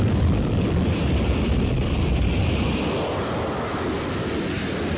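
Steady rushing noise with a low hum underneath, like wind or an aircraft in flight, swelling slightly in the middle.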